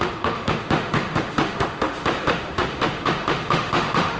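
Rubber mallet tapping rapidly over a laminate sheet glued onto a PVC wood-plastic board, about four to five even blows a second. It presses the laminate down to push trapped air out of the spray-adhesive bond. The tapping stops near the end.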